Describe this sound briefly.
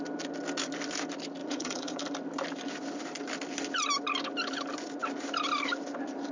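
Bags and clothes being handled: scattered rustles, clicks and squeaks throughout, over a steady hum.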